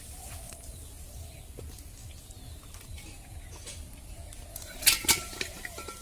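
Two or three sharp clinks close together about four and a half seconds in, over a low rumble and faint, repeated cooing of doves.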